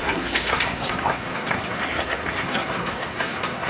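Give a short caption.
Two large stockpots of thick pork back-bone soup boiling on a gas stove: a steady dense crackle of bubbles breaking.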